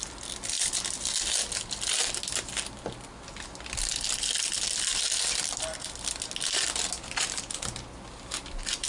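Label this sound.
foil wrapper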